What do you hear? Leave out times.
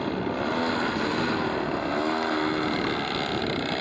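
Engine and propeller of an Extreme Flight Extra radio-controlled aerobatic plane in flight.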